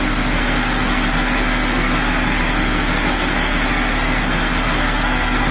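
BMW E39's M57D25 2.5-litre straight-six turbodiesel idling steadily, heard at the exhaust tailpipe.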